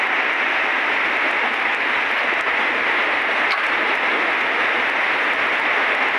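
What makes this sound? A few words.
noise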